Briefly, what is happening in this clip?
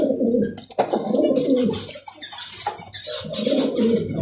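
Domestic racing pigeon cooing.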